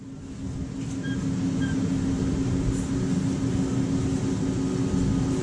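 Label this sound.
machinery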